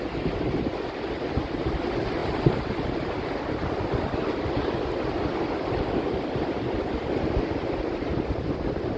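Ocean surf breaking and foam washing up a sandy beach, a steady rushing wash, with wind buffeting the microphone in low, ragged rumbles. One sharp bump stands out about two and a half seconds in.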